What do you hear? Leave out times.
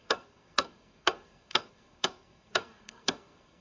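Hammering.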